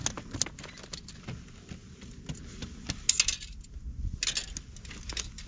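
Jingling and clicking of fishing tackle being handled, with wind rumbling on the microphone.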